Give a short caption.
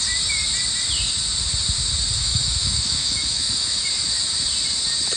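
Steady, high-pitched drone of an insect chorus at dawn.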